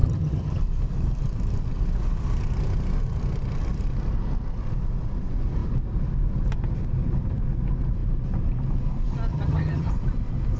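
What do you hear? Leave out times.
Steady low rumble of a Ford Focus 2.0 on the move, heard from inside the cabin: road and engine noise.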